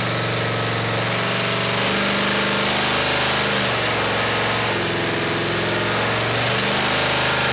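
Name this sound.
V8 engine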